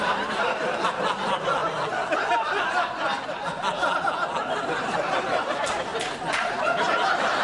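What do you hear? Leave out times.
Studio audience and cast laughing at a blown line: a long, dense, unbroken wave of crowd laughter.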